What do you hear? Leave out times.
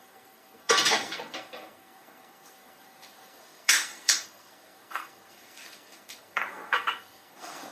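A serving spoon scraping and knocking against a cooking pot and a serving bowl as curry is ladled out: irregular clinks and clatters, some single, some in quick runs.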